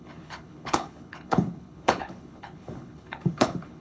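Several sharp, irregularly spaced slaps and knocks from a person thrashing about excitedly, with a couple of short low grunts among them.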